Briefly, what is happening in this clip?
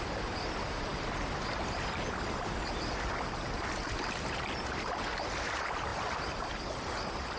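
Small waves breaking and washing up a pebble beach: steady surf with frequent short splashes and gurgling as the water runs back over the stones.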